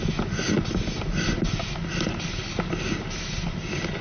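Blood pressure cuff being inflated with a rubber squeeze bulb, pumped about twice a second, each squeeze a short tick over a soft hiss of air.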